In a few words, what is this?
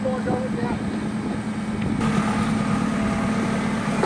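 backhoe loader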